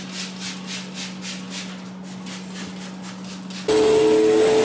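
A trigger spray bottle of all-purpose cleaner squirted rapidly, about four or five hissing squirts a second, fading out after about two seconds, over a steady low hum. Near the end an upright vacuum cleaner starts up suddenly and much louder, running with a steady whine.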